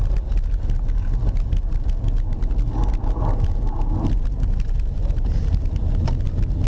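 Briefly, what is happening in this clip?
Inside the cabin of a BMW 325ti Compact driven on snow-covered lake ice: the steady low rumble of its 2.5-litre straight-six engine under way, mixed with tyre noise on the snow and ice.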